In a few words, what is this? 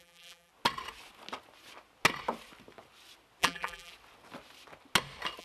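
pickaxe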